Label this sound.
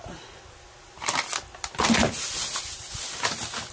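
bottle cap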